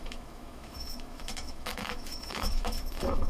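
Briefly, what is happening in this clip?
Small bell jingling in short shakes, mixed with thumps and scuffs of a cat jumping and moving about on a fabric office chair.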